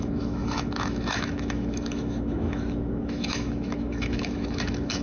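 Small sharp plastic clicks and light crinkling as a miniature toy's little packaging is opened by hand, with two louder snaps, one about a second in and one about three and a half seconds in.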